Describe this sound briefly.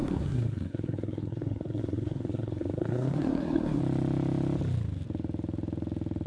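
Sport motorcycle engine revving hard while ridden.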